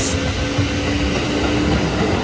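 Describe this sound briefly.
Kintetsu 1010 series electric train passing through the station at speed close by: a steady rolling rumble of wheels on rail with a faint, slowly rising whine.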